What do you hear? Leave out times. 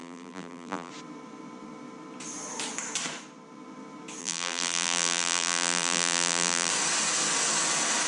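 Aluminum square tube being MIG welded with a spool gun.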